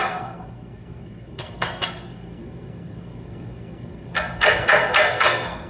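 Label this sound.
hammer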